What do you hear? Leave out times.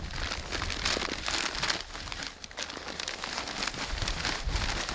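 Potting mix pouring out of its plastic bag into a plastic wheelbarrow tub: a continuous pattering hiss of falling soil, with the bag rustling as it is handled.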